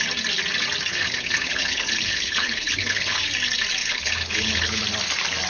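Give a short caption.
Hot cooking oil in a wok sizzling with a steady hiss, the oil heated to frying temperature.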